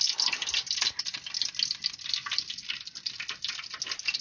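Hot cooking oil crackling and spitting in an aluminium kadai, a dense run of tiny pops. The cook thinks a little water got into the oil.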